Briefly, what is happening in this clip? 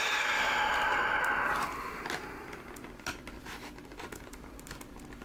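Fingers prying at the seams of a plastic external hard drive enclosure: scattered clicks, taps and scrapes of the plastic case.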